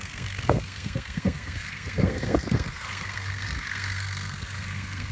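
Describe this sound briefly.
B.A. Eagle light monoplane's engine running at a steady low idle as the aircraft taxis away, growing slowly fainter.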